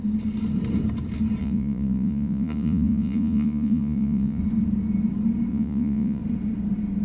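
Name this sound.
rumble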